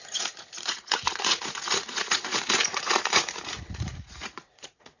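A Panini Illusions trading-card pack wrapper crinkling and tearing as it is pulled open by hand: a dense run of crackles that dies away shortly before the end.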